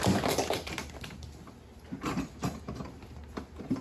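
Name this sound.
clapping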